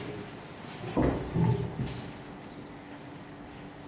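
A man clearing his throat close to a pulpit microphone: two short, loud, low rasps about a second in, over a steady room hum.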